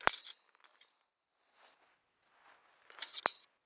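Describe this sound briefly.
Sharp metallic clinks with a brief ring, as of the wire bars of a hamster cage being knocked.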